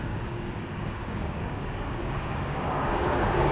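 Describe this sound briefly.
City street traffic.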